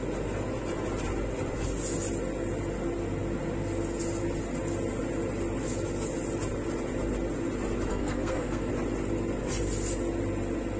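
Steady mechanical hum of a rolled-ice-cream machine's refrigerated cold plate, its compressor and fan running, with a few brief scrapes of a steel spatula on the frozen plate.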